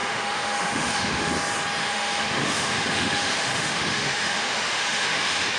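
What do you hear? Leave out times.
A parked Boeing 737's turbines whine steadily, with higher whines slowly climbing in pitch.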